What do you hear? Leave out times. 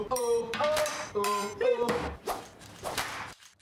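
A fast edited run of object sounds cut together to a beat.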